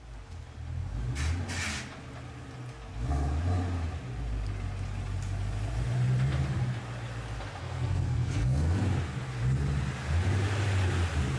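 Ford Shelby GT350's 5.2-litre flat-plane-crank V8, with aftermarket exhaust work, running at low speed, its deep note rising and falling with light throttle.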